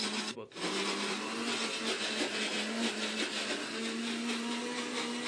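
Electric mixer grinder (mixie) running with its steel jar, grinding soaked lentils into garelu batter: a steady motor whine. It cuts out briefly about half a second in and starts again, and its pitch steps up slightly about three and a half seconds in.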